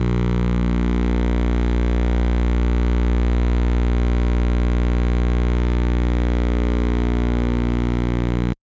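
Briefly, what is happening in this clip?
Steady electrical buzz.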